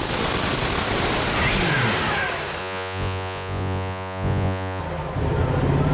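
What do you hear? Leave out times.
Unlimited super stock pulling tractor's turbocharged diesel engine making a pull.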